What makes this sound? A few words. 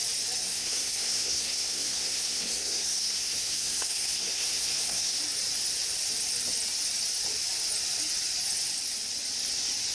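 animal chorus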